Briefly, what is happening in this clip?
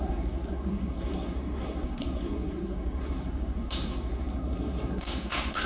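Crisp pani puri shells crunching.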